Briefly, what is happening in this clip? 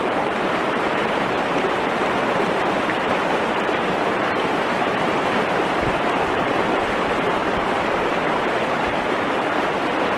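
Shallow river running fast over stones and small rapids close by: a steady, unbroken rush of water.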